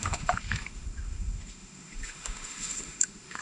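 Single-blade canoe paddle stroking through calm water, with a few small splashes and drips off the blade.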